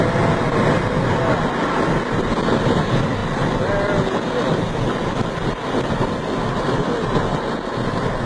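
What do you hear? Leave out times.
Steady road and wind noise inside a moving car: an even rushing with no clear engine note.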